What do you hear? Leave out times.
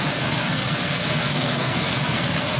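Marinated steak frying in oil in a nonstick pan.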